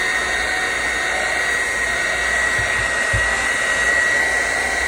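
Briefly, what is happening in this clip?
Hot-air heat gun blowing steadily, with a thin high whine running through it, used to heat a phone's back glass and soften its adhesive.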